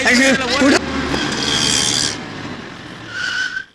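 Small Tata mini truck speeding off with a tyre screech: an engine rumble under a shrill squeal that fades away over about three seconds.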